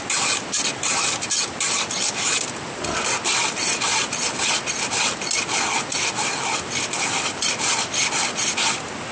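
Round file sharpening the chain of a Husqvarna chainsaw by hand: a quick series of short rasping strokes across the cutter teeth, with a brief pause about two and a half seconds in and a stop near the end.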